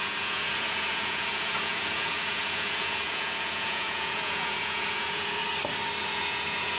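Sawmill band saw running steadily as a timber plank is fed through the blade, ripping it lengthwise.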